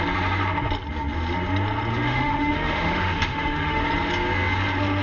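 Peugeot 208 R2B rally car's naturally aspirated 1.6-litre four-cylinder engine under hard acceleration, heard from inside the stripped cabin. The engine note rises, dips briefly about half a second in, then climbs again and holds steadier.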